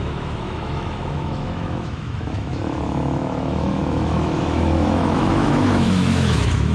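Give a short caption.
Motor vehicles passing close by on a street.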